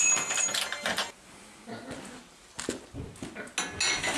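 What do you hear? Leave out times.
Metal clinks and rattles from handling the steel-and-timber dibber drum and its bolts, with short ringing metallic notes.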